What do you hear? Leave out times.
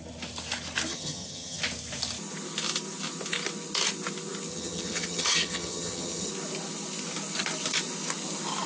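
Ground beef sizzling in hot olive oil in a frying pan, an even crackling hiss with a few sharp clicks of a utensil against the pan.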